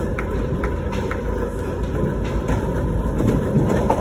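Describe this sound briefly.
Skateboard wheels rolling over concrete and plywood ramps in a steady rumble, with several sharp clacks of the board popping and landing.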